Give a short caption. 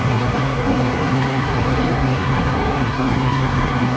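Steady hum of an old desktop computer running, with its cooling fans and power supply droning at a constant pitch.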